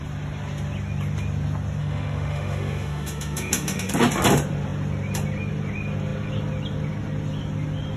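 Folding beach chair with a fabric seat creaking and rustling as a person sits down in it: a run of clicks, then a short rustle about four seconds in. A steady low hum runs underneath.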